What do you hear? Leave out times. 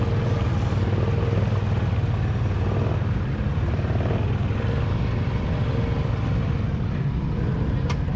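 Honda Rubicon ATV engine running at a steady, low throttle as the quad wades through deep water.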